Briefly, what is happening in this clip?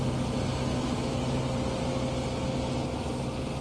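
New Holland TX65 combine harvester running while cutting wheat: a steady engine drone over the rushing noise of the header and threshing machinery.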